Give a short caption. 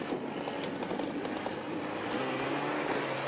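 Lada Niva's engine revving hard under load as it pushes through deep snow.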